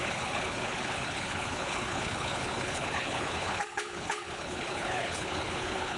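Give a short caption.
Steady roadside traffic and engine noise.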